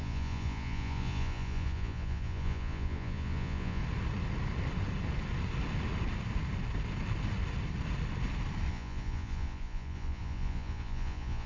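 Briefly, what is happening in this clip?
Sport motorcycle riding at road speed: a steady low rush of wind over the microphone, with the bike's engine running underneath.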